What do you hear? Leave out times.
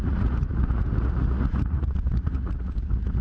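Jet ski under way.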